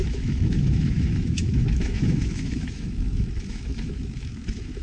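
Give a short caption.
YT Capra mountain bike descending a rough trail: wind buffets the microphone while the tyres roll over dirt and roots, with rattling and sharp knocks from the bike.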